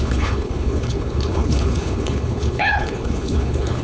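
Capuchin monkey eating cake, with faint smacking clicks of chewing, and one short high squeak about three seconds in.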